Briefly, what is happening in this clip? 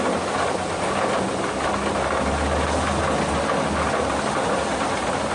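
Rain pattering steadily on a window, a dense run of small drop ticks over a hiss.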